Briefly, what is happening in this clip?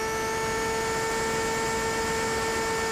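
Brushless motor and propeller of a Tek Sumo FPV flying wing (Multistar Elite 2306 2150KV motor) running under power in flight, a steady whine.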